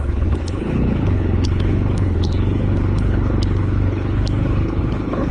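Motorcycle engine running at a steady pitch while riding slowly over a muddy, rutted dirt trail, with frequent short clicks and clatter throughout.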